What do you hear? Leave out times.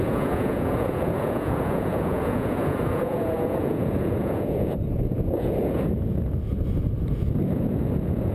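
Loud, steady wind noise from the airflow of a paraglider in flight buffeting the camera's microphone.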